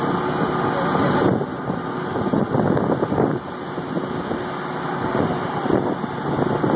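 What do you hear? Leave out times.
John Deere backhoe loader's diesel engine idling steadily.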